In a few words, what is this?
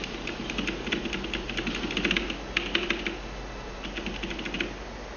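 keyboard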